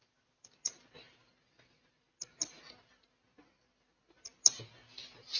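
Computer mouse clicking in three quick double clicks about two seconds apart, in a quiet room.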